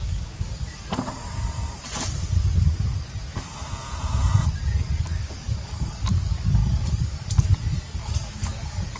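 A baby macaque gives two short cries, one about a second in and a longer wavering one about four seconds in, over a steady low rumble. Scattered light clicks run through.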